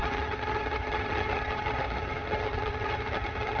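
Small 12-volt DC cooling fan running with a steady hum, switched on by the Arduino through a relay because the heated thermistor has pushed the reading past its threshold.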